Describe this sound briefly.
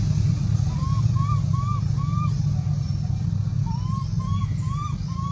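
An animal calling in runs of three or four short hoot-like notes that rise and fall, over a steady low hum.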